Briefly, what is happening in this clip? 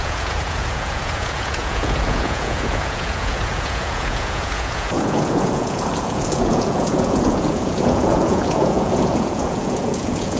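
Heavy rain falling steadily with long, low rolls of thunder.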